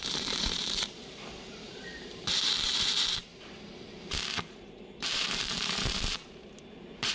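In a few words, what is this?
arc welder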